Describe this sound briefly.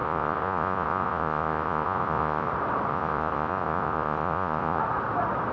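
Waterfall pouring: a loud, steady rush of falling water.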